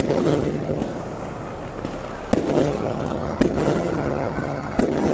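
Daytime fireworks going off: about eight sharp bangs at uneven intervals, each trailing off.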